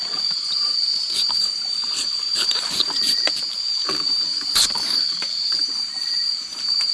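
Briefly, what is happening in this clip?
Steady high-pitched trilling of a cricket chorus.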